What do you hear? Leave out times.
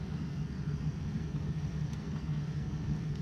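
Cabin noise of a Boeing 787-9 airliner taxiing: a steady low rumble and hum from the engines and the rolling airframe.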